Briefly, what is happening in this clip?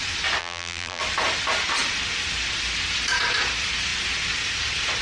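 Steak tips and chopped yellow onion sizzling in a frying pan with a steady hiss, while a utensil scrapes and knocks against the pan as they are stirred.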